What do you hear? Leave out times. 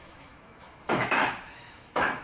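Three short knocks and clacks of kitchenware on a granite countertop.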